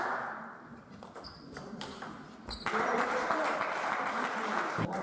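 Table tennis balls clicking on tables and bats, a few scattered sharp ticks, over a murmur of voices from people in the hall. The murmur drops away about half a second in and comes back about two and a half seconds in.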